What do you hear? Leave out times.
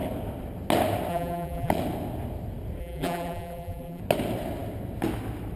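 Padel rally.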